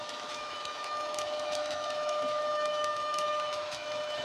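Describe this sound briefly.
Model ÖBB Taurus electric locomotive's sound decoder playing its drive sound through the loco's speaker: the traction converter whine holding a steady two-tone note, with quick irregular clicks over it.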